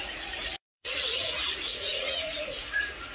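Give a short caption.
Caged birds chirping and calling, with three brief dropouts where the clips are cut.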